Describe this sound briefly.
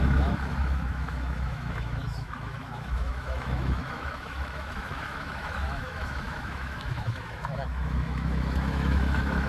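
Motorbike riding along a road, its engine and road noise running steadily, with wind buffeting the phone's microphone in loud low swells a few times.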